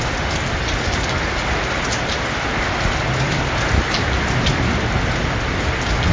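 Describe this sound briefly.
Heavy summer rain falling steadily, a dense hiss with scattered sharp drop ticks.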